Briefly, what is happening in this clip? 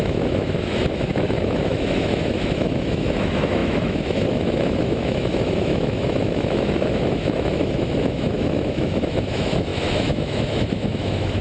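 Suzuki GS500's air-cooled parallel-twin engine running steadily at road speed on a ridden motorcycle, mixed with wind rushing over the microphone.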